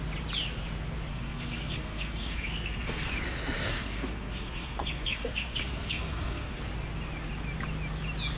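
Outdoor waterside ambience: a steady background hiss with scattered quick, high chirps of small birds calling in short runs.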